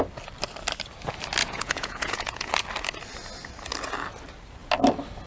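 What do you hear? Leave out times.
Scattered clicks, knocks and rustling from handling gear and ammunition at a shooting bench.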